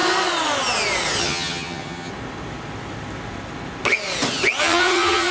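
Stanley STL630 750 W electric hand planer run briefly in the air with no wood under it, twice about five seconds apart: each time the motor and cutter drum whine up to speed and then wind down as it coasts to a stop.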